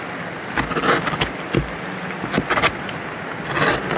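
Machete blade slicing thin shavings off the cut end of a sugar palm flower stalk: a run of irregular sharp chops and short scrapes, the loudest stroke near the end. The cut face is being trimmed clean so the stalk can be tapped for sap.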